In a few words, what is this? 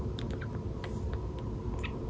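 kitten suckling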